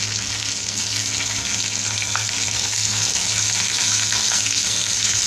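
Whole spices (bay leaf, cardamom and cumin seeds) sizzling steadily in hot oil in a nonstick kadhai, with a fine crackle throughout as the tempering fries.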